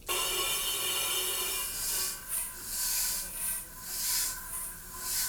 Soundscapes > Urban
Garden Hose in Jet Mode - Cleaning Metal Pet Bowl
Garden Hose in Jet Mode. I am cleaning a quite dirty metallic pet bowl in my suburban yard. A bit of suburban neighbouhood ambience is heard on the background. Recorded with Tascam DR-05X portable mini recorder.
ambience, Garden-Hose, water-fx, water-effect, metal-fx, metal-effect, Water, Metal, Hose, household, cleaning